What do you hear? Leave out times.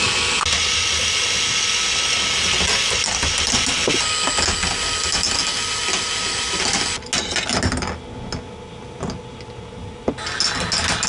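K'nex ball machine running: motor-driven lifts whirring steadily while plastic balls click and clatter along the plastic tracks and track pieces.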